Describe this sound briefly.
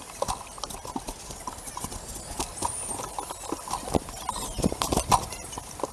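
Poseidon water-coaster boat gliding along its water channel, knocking and clattering irregularly against the side guide rails with water slapping the hull.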